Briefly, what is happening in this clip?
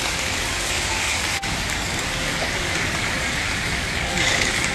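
Steady rain falling, an even hiss with a low rumble underneath.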